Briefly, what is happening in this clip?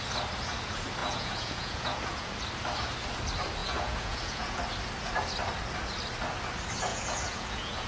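Outdoor night ambience of animal calls: a steady low hum under irregular short clicks and high chirps.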